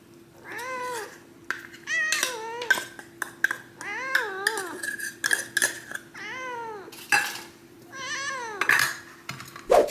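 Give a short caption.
A chocolate-point Ragdoll cat meowing over and over, about a dozen rising-and-falling meows, crying for food. A few sharp clinks and knocks of dishes and cutlery come in between.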